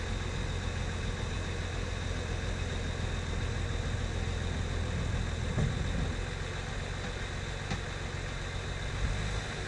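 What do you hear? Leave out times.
Off-road Jeep engine idling steadily while the Jeep sits in a deep mud rut.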